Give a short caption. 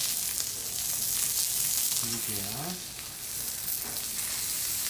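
Pieces of Korean beef sirloin sizzling on a hot steel teppanyaki griddle as metal spatulas scrape and turn them.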